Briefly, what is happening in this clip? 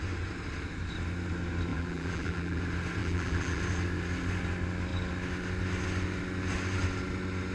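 Motorcycle engine running at road speed under heavy wind rumble on the microphone, the engine note shifting in pitch a few times as the throttle and gears change.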